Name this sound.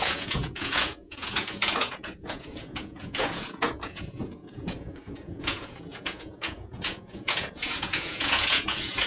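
paper shade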